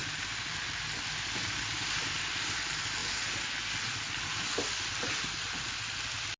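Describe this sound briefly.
Sprouted moth beans and vegetables sizzling in oil in a kadhai while being stirred with a wooden spatula, with a few knocks of the spatula against the pan.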